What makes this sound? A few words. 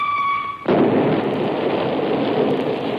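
bomb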